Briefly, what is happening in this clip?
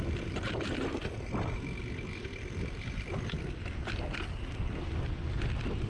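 Wind rushing over the microphone of a camera on a moving bicycle, with tyre rumble on rough patched road and scattered sharp clicks and rattles.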